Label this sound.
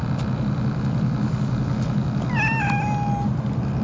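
cat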